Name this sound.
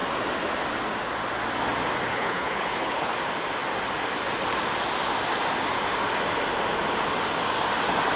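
flowing water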